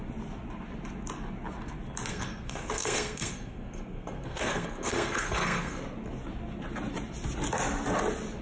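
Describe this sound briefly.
Cardboard box being handled and opened: scattered light taps, scrapes and rustles of the lid and flaps.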